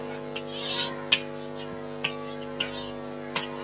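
Steady electrical mains hum with a few faint, separate taps of chalk on a blackboard as an interval is drawn.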